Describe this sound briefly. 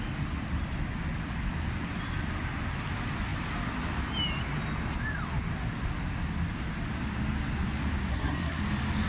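Road traffic at a busy roundabout: a steady low rumble of car, minibus and motorbike engines and tyres.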